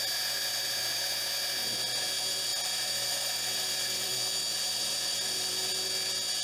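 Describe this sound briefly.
Metal lathe running, turning a steel sleeve held in the chuck: a steady mechanical whine made of several constant tones.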